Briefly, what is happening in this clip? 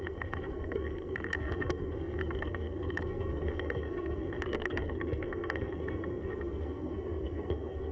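Bicycle rolling along a rough, patched tarmac lane, heard through a camera mounted on the bike: a steady rumble of tyre and road noise with frequent short rattles and clicks as it goes over bumps.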